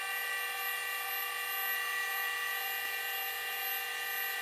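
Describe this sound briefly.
Creativity ELF 3D printer's Z-axis stepper motors whining steadily as they drive the bed up its lead screws during auto-homing.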